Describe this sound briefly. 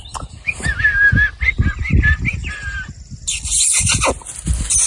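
Six-week-old puppies at play: irregular scuffling and bumping.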